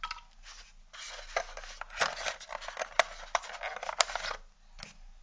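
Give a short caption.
Hands lifting accessories out of a white cardboard box insert: packaging scraping and rubbing with scattered light clicks.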